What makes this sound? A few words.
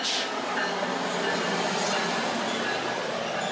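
train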